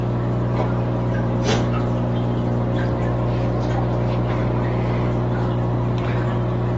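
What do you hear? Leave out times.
Aquarium running: a steady low hum from its pump or filter, with scattered small drips and splashes of water at irregular moments.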